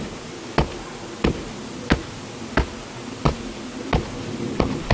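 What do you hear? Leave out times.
Homemade wooden hand tamper, a square wooden block on a long handle, pounding wet red clay in a footer trench.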